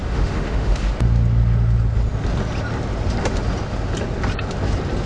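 Vehicle cabin noise picked up by a dash camera on a wet highway in heavy rain: steady road and tyre noise with a low engine drone that swells about a second in, and a few light clicks and taps.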